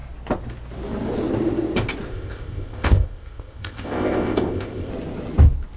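Equipment handling: a few knocks and clunks with rustling between them, the loudest a low thump near the end.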